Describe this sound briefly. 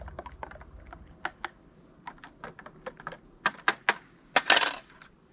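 Metal spoon and camp mugs clinking and tapping on a small folding camp table as coffee is stirred and served.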